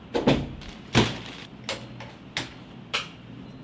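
A series of sharp knocks and clacks, five or six of them, the first two close together and the rest about two-thirds of a second apart, over a faint low hum.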